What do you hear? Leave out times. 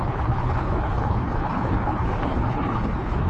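Steady roadside traffic noise with a low rumble of wind on the microphone as it moves along the highway shoulder.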